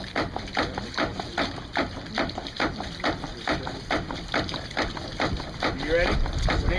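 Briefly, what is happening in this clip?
Homemade hydraulic ram pump cycling with a quick, even rhythm of clacks, each beat a pulse of its water-hammer cycle, while its pulsed output runs into a plastic gallon jug.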